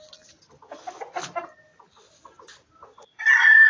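Rooster crowing: a loud call that begins about three and a half seconds in and falls in pitch. Soft clucks and scratching come earlier.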